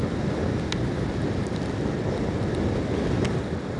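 Wind buffeting the microphone of a moving Honda Unicorn motorcycle, a steady low rush with the bike's single-cylinder engine running underneath.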